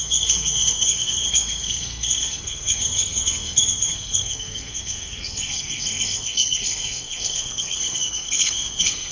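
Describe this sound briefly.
A continuous outdoor chorus of high chirping from small birds and insects, rapidly pulsing and running without a break.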